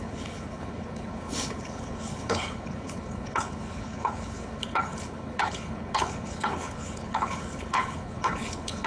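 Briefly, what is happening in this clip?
Chopsticks scraping and tapping against a stainless steel tray while gathering leftover noodles.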